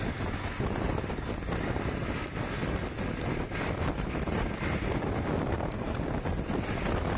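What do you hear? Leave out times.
Steady rush of wind and road noise from a moving motorcycle, with no change through the ride.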